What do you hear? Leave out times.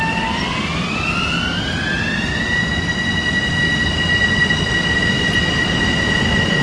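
Long Island Rail Road M7 electric multiple-unit train rolling by with a low rumble and a high electric whine from its propulsion system.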